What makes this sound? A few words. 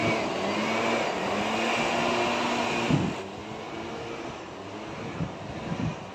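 vehicle engine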